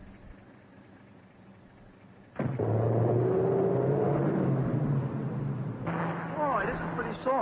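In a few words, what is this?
car engine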